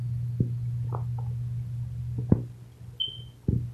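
A steady low hum that cuts off with a sharp click about two and a half seconds in, with a few soft clicks and knocks around it and a brief high beep just after three seconds.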